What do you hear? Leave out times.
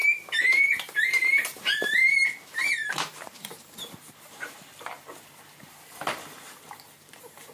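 Springer Spaniel puppies squealing.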